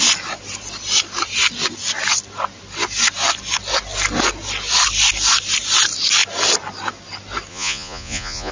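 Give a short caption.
Close-miked eating sounds: sticky clicks and squelches of fingers working through fried rice and chickpea curry, with wet chewing.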